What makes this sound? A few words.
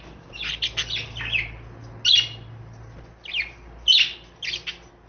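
budgerigar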